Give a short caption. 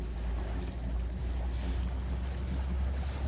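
Wind and water noise around a small kayak.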